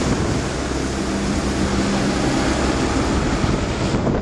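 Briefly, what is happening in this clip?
Red single-rotor light helicopter climbing away: steady rotor and engine noise mixed with wind buffeting on the microphone.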